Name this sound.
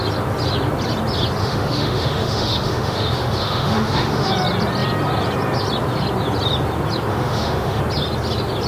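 chirping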